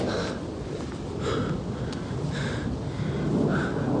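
A man breathing hard after a set of push-ups: four heavy breaths, about a second apart.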